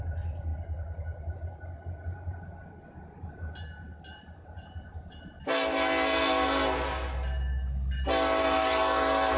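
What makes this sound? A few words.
train horn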